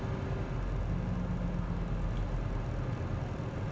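Steady low engine hum of a car, heard from inside the cabin.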